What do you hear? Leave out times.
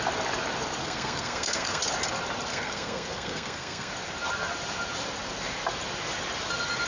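Street sounds.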